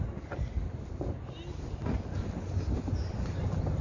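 Wind rumbling on the microphone outdoors, with a few faint short knocks scattered through.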